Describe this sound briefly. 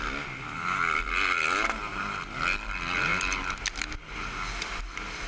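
Motocross dirt bike engine under hard throttle, heard from onboard: its pitch rises and falls repeatedly as the rider accelerates, shifts and backs off, with the engine note cutting out briefly a few times.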